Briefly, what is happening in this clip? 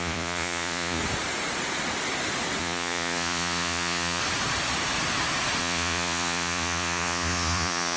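Waterfall with a 30 to 40 m main drop plunging into a rock pool: a steady, even rush of falling water.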